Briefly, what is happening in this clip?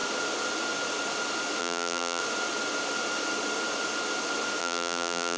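Dell R740 rack server's cooling fans running loud and steady: an even rush of air with a constant high whine through it.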